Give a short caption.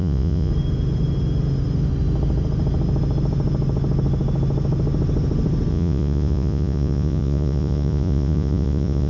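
Helicopter rotor and engine running with a steady, loud drone, and a faint high whine that drifts slowly in pitch.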